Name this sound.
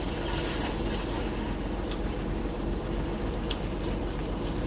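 traffic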